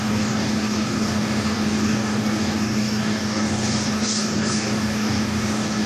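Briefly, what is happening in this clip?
Steady machine hum with a constant low tone.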